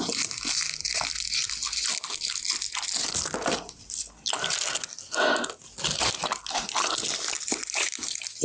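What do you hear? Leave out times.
Close-miked chewing of raw yellowtail sashimi wrapped in laver.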